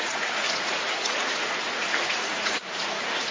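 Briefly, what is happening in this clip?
Steady rain.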